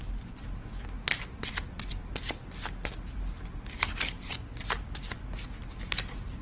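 A tarot deck being shuffled by hand: a string of light, irregular card clicks.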